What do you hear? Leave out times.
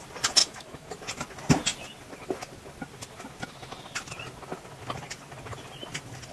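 Close-miked eating sounds: a person biting and chewing food, with irregular crunches and wet mouth clicks.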